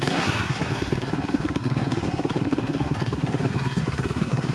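Single-cylinder four-stroke dirt bike engine idling steadily, with an even rapid firing beat.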